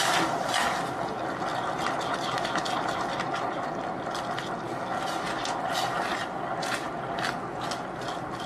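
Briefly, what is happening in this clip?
Silicone spatula stirring and scraping hot caramel in a stainless steel saucepan, over a steady hiss from the bubbling syrup.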